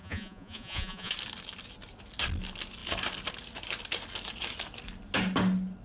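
Foil wrapper of a trading card pack being torn open and crinkled in the hands, a rapid irregular crackling with a louder crack about two and a half seconds in.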